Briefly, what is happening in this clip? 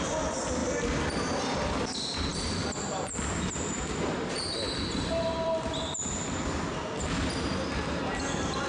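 Basketballs bouncing on a hardwood gym floor, with many short high-pitched squeaks of sneakers on the court.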